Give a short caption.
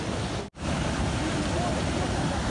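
Steady rush of water from the Niagara River rapids and the American Falls, loud and even.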